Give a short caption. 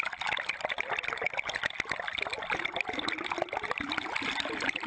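Flowing river water picked up by a camera held underwater: a muffled rushing and gurgling, with many small clicks and knocks as the fishing magnet and camera drag over the stony riverbed.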